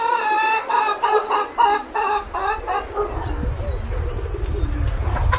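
A rooster crows for about three seconds: one steady call that breaks into quick pulses toward its end. Then a low wind rumble sets in, with short high chirps about once a second.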